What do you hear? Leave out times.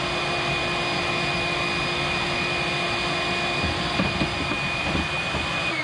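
Vacuum cleaner running steadily as its hose sucks up dried mud from around the fuel pump on the tank top, with a few knocks of grit and the hose against the frame.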